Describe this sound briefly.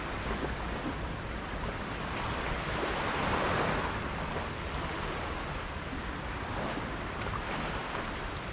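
Sea water washing and wind buffeting the microphone, a steady rushing noise with a low rumble.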